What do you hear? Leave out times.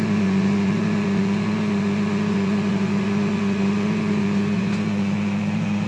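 LG microwave oven running, heating a dish of dried fish. It gives a steady hum with a strong low tone and fainter steady tones above it.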